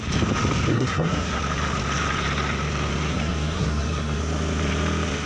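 Motor scooter riding on a wet road: a steady rush of wind and tyre noise with the engine's low drone underneath. It dips suddenly near the end.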